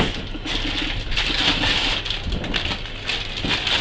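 Paint roller being worked in a tray of vinyl matt emulsion: a sticky, crackling hiss that swells and fades with the strokes, after a knock as the paint tin is set down at the start.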